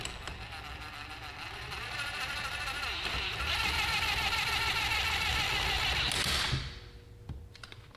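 A cordless power tool spinning a nut down the threaded rod of a coil spring compressor clamp to snug it against the spring, whirring for about six seconds and growing louder as it tightens. It stops with a sharp clack.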